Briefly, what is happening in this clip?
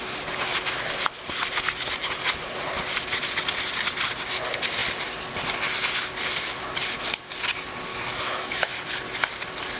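Paper towel scrubbing the inside of a plastic Rotor paintball loader lid, wiping burst paintball paint out of its crevices: a continuous scratchy rubbing with a few sharp clicks.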